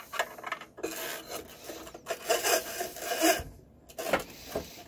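A cable rubbing and scraping as it is pulled through a hole in the base of an Anet ET4X 3D printer, with a few handling clicks.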